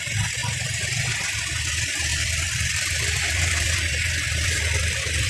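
An engine idling, a steady low hum with hiss above it that grows a little stronger about two seconds in.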